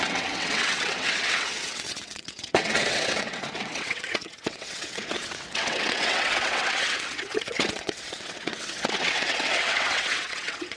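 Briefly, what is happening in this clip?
Hands sloshing small black clams around in a metal basin of water, with water splashing and the shells clattering against one another. Later, handfuls of wet clam shells clatter and click as they are dropped onto a heap on a metal tray.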